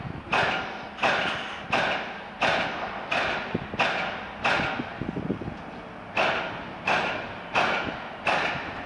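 Crunching footsteps of someone walking at a steady pace, about one step every 0.7 seconds, with a short pause midway.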